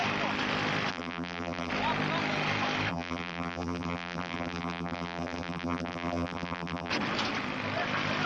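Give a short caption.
A vehicle engine running steadily, with indistinct voices over it.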